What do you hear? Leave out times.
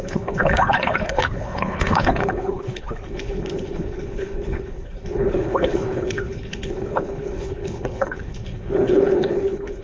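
Underwater sound picked up through a camera housing.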